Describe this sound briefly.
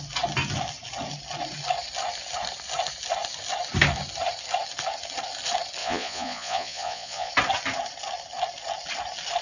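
Circa-1895 Bing toy live steam engine running: a fast, even chuffing from its small cylinder over a steady steam hiss, with a few light knocks and clicks.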